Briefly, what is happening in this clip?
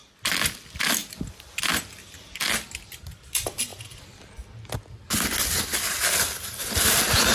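Cardboard box flaps and bubble wrap being handled: irregular rustling, crinkling and crackling of plastic packaging as a boxed unit is unwrapped by hand.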